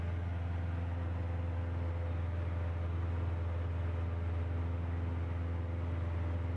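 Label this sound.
aircraft engine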